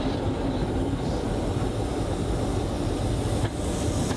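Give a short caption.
A diesel-hauled train running by, its wheels squealing thinly on the rails at times, with scattered clicks from the track.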